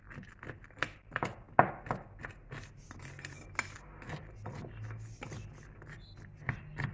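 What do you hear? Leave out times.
A spoon stirring dried fruit and candied peel in a china bowl.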